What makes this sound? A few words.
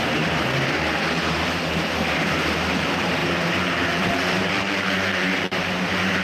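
motorcycle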